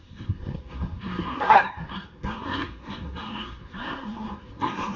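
A large dog barking and growling in short bursts as it roughhouses with a person, the loudest bark about one and a half seconds in.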